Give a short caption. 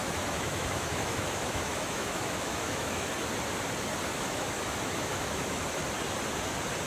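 Charppa waterfall in full flow: a steady, unbroken rush of falling water.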